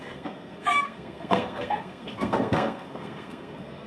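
Steady rumble and rattle of a moving passenger train car, heard from inside the car, with a few short bursts of laughter.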